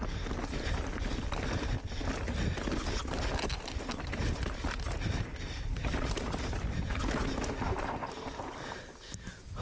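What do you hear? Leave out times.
Mountain bike riding fast down a rough, rocky trail: wind rushing on the microphone over tyre noise, with the bike clattering and knocking over rocks.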